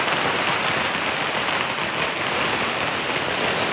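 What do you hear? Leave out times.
A string of firecrackers going off.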